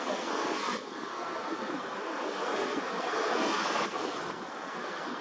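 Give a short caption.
Surf washing in and out along a beach, a steady rush of breaking waves that swells and ebbs, with wind on the microphone.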